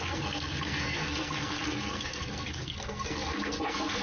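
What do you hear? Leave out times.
INAX flush-valve Japanese squat toilet flushing.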